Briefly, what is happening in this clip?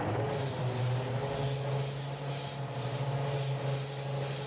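Loud rush of compressed air vented from a parked diesel locomotive's air system. It starts suddenly, hisses steadily with a faint whistling tone and a slight pulsing.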